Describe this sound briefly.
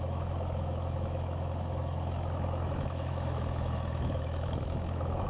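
Case 730 tractor engine running at a steady speed under load while it pulls a two-bottom moldboard plow through the soil.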